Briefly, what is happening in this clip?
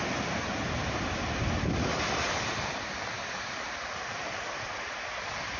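Small waves breaking steadily on a sandy Lake Michigan shore.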